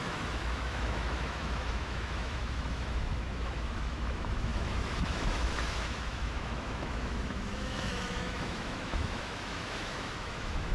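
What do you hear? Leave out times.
Small waves washing gently onto a sandy beach, rising and falling softly over a low steady rumble.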